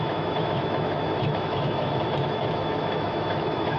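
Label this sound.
briquetting machine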